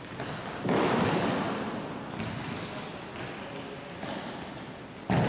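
Two loud thuds echoing through a large sports hall, about half a second in and again near the end, each dying away slowly, with fainter taps between them during a basketball game.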